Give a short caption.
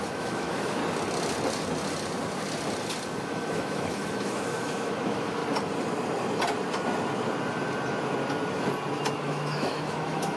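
Tosaden Kōtsū tram running along its track, heard from inside the car: a steady rumble of wheels and running gear with the clickety-clack of wheels over the rail joints.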